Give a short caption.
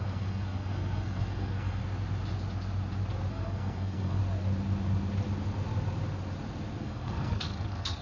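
JCB backhoe loader's diesel engine running steadily while the backhoe arm holds a slung concrete pipe.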